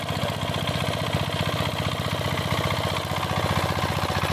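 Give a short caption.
Single-cylinder diesel engine of a two-wheel power tiller running steadily under load as it works through mud.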